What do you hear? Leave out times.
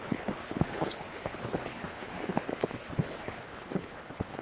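Precipitation falling in a forest: a dense, irregular patter of small drops or icy flakes hitting the ground and branches over a steady hiss.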